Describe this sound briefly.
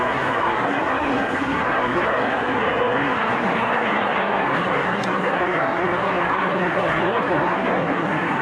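Boeing 737-800's CFM56-7B turbofan engines at takeoff climb power: a loud, steady jet roar.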